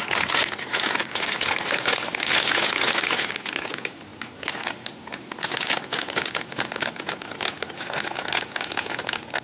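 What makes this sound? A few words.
plastic bag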